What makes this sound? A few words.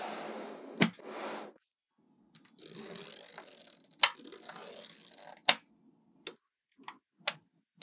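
magnet balls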